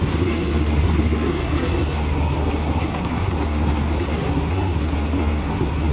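Combine harvester's diesel engine and machinery running steadily, a constant low drone.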